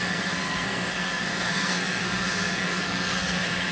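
Remington corded electric hair clippers running with a steady buzz, with a few brief hissy surges.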